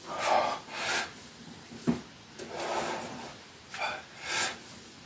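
A man breathing hard in and out with effort, several forceful breaths, while pressing resistance bands overhead. A single sharp click about one and a half seconds in.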